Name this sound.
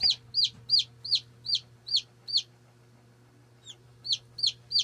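chick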